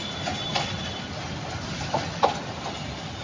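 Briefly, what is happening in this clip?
Bangladesh Railway intercity passenger train's coaches rolling past close by, wheels clicking over the rail joints. The clatter thins and fades as the last coach rolls away.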